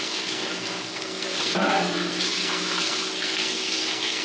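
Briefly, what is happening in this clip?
Water from a hose spraying and splashing over cut sections of shark as they are rinsed.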